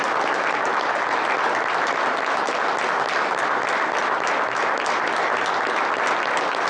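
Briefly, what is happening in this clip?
Steady applause from a full chamber of legislators giving a standing ovation, many hands clapping at once without a break.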